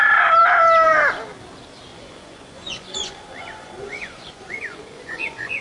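A rooster crowing, its call ending in a falling note about a second in, followed by a few faint, short bird chirps.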